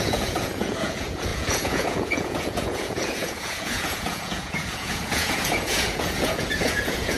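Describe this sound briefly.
Long container freight train rolling past close by, its wagon wheels clacking steadily over the rail joints.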